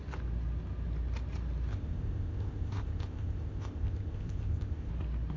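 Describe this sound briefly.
Hands handling small squishy toys close to the microphone: scattered small clicks and crackles at irregular intervals over a steady low hum.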